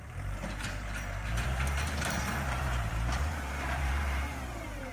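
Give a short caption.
Kubota compact tractor's diesel engine working under changing load. Its speed rises and falls again and again as the tractor drives back and forth with its front loader.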